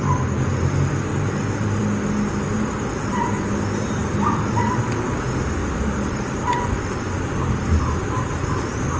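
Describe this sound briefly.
River water rushing over rapids, with a continuous high insect buzz and scattered short chirps over it.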